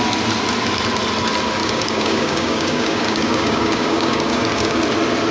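Model railway container wagons rolling past on the track: a steady rolling rumble with a stream of small clicks from the wheels.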